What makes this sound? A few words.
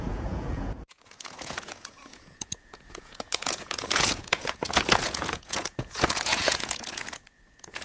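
plastic bag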